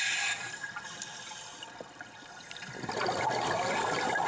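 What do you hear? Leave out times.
Scuba diver breathing through a regulator underwater.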